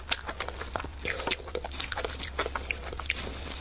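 A person chewing crunchy raw food close to the microphone: irregular crisp crunches and wet mouth sounds, with no speech.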